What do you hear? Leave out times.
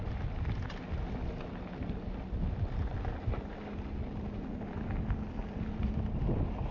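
Wind rushing over the microphone and mountain-bike tyres rolling fast on a dirt road, with a few short knocks from the bike over bumps.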